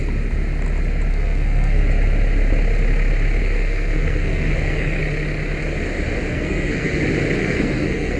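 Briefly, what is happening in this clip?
Fire engine idling: a steady low engine rumble with no change in speed.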